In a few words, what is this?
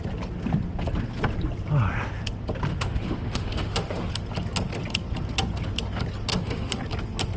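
clicking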